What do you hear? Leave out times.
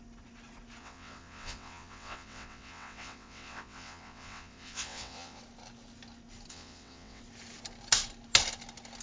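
Things being handled on a metal mesh table: a few sharp clicks and taps.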